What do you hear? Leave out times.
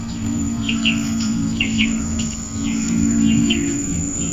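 Rural garden ambience.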